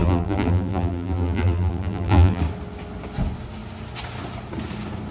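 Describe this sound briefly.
Mercedes Econic refuse truck standing with its engine and hydraulics giving a steady hum, while the Zoeller lifters raise and tip wheelie bins into the Faun Variopress body. Bins clunk and knock against the lifter.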